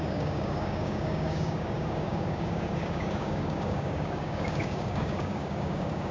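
Cabin sound of a New Flyer XDE60 articulated diesel-electric hybrid bus under way: a steady rumble of drivetrain and road noise. A faint high whine slowly rises in pitch, with a few light rattles.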